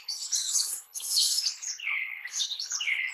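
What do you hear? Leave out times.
Forest birds chirping and calling: many short, high notes, each sliding downward, coming in overlapping flurries with brief pauses between.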